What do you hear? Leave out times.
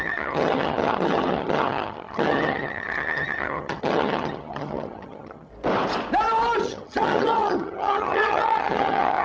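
Battle-scene soundtrack: a dense din of gunfire.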